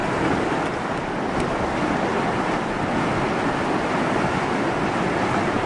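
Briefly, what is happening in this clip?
The fast, turbulent Chilcotin River rushing steadily through its rapids, with a couple of brief dips in level.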